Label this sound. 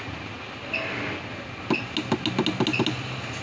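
therapy unit keypad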